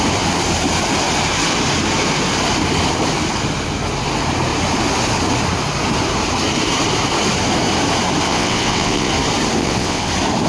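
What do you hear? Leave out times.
Small waves washing steadily onto a sandy shore, with wind in the background.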